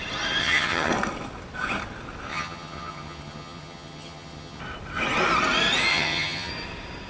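Radio-controlled Traxxas E-Revo truck's Mamba brushless motor whining under throttle, twice: a short burst about half a second in and a longer one about five seconds in, its pitch rising and falling, the second winding down to a fading tone.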